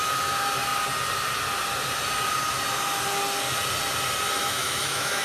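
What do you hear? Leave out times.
Handheld electric belt sander running steadily as it is pushed back and forth over a wooden tabletop, giving a constant high motor whine over the rasp of the belt on the wood.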